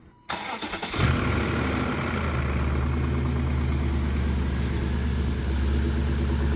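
BMW S62 4.9-litre V8 of a 2000 M5 cranking briefly, catching about half a second in and settling into a steady idle. It is the first start on fresh spark plugs and new ignition coils, and it runs smoothly.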